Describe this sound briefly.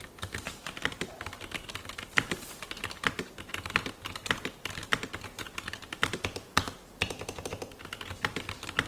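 Steady, fast typing on a compact mechanical keyboard in a clear case fitted with Kailh Jellyfish Y switches: a dense run of keystroke clacks broken by a few brief pauses.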